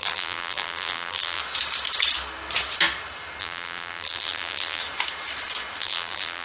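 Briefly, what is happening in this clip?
Trading cards and card packaging being handled: short rustles and crinkles in three spells, with quiet gaps between.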